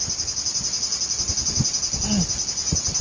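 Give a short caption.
A steady, high, finely pulsing buzz of cicadas in the pines.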